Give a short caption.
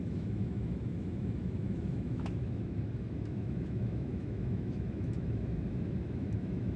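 Jet airliner cabin noise heard by a window seat in flight: a steady, even low rumble of engine and airflow noise.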